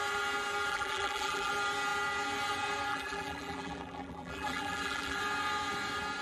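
Train horn heard from inside a passenger car: a loud, steady, multi-tone blast lasting about four seconds, then after a short break a second blast that fades near the end.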